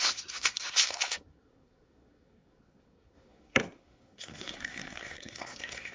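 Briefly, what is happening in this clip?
Short knocks, scrapes and rustles of food and packaging being handled.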